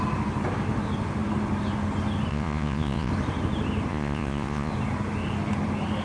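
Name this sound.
machine hum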